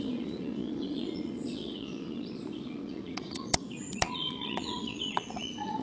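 Birds chirping and calling, with two sharp clicks a little under four seconds in, about half a second apart.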